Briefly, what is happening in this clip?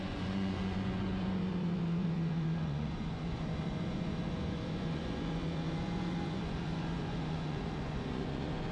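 A sport motorcycle's engine running under way at a fairly steady pitch, over a constant rush of wind and road noise.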